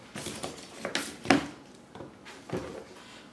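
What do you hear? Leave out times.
Cardboard packaging and a plastic charger being handled and set down on a wooden table: a string of light knocks and short scrapes.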